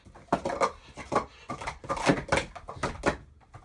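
Plastic sport-stacking cups clattering as they are quickly stacked up and taken down, a rapid run of light clacks from about half a second in until shortly before the end.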